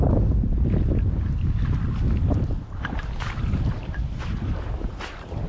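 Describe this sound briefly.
Wind buffeting the microphone as a loud, steady low rumble.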